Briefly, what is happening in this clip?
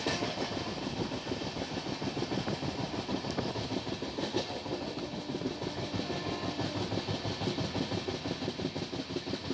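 Wheels of a moving LHB passenger coach rolling over the track, heard from aboard the train: a steady, fast clickety-clack.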